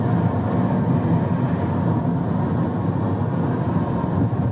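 Steady road and engine noise of a car driving along a street.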